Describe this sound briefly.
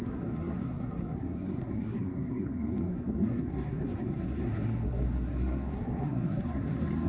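Moving passenger train heard from inside the carriage: a steady low rumble of running noise, with faint whines that rise and fall in pitch now and then.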